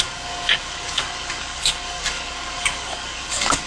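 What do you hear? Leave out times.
Exaggerated comic slurping of soup from a spoon: a dozen or so short, sharp sucks at uneven intervals, many falling quickly in pitch, over a faint steady hum.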